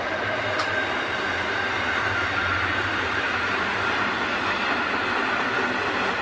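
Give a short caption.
Diesel-hauled freight train rolling past, a steady rumble of engine and wagon wheels on the rails, with a faint whine that slowly sinks in pitch.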